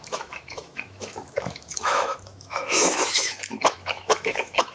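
Close-miked eating sounds: wet chewing and mouth clicks from a mouthful of kimchi stew and noodles, with two loud slurps about two and three seconds in.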